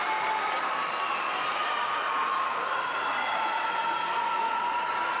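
A crowd of spectators cheering and applauding, many voices shouting at once over a steady wash of clapping, in a large indoor pool hall.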